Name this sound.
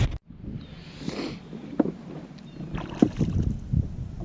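boat water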